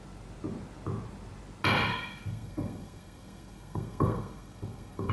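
Pestle knocking in a white porcelain mortar: a series of separate knocks about once a second. The loudest is a ringing clink about one and a half seconds in.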